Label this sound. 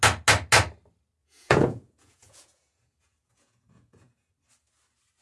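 hammer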